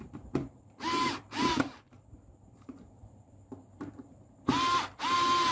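Cordless drill-driver tightening the top terminal screws of a miniature circuit breaker onto a jumper wire. It gives four short runs of motor whine in two pairs, one about a second in and one about four and a half seconds in, with light clicks between them.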